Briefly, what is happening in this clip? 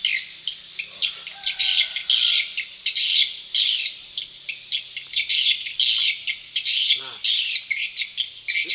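Insects chirping in a dense, fast, unbroken pulse, with birds calling over it now and then.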